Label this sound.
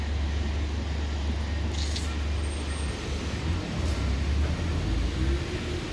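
traffic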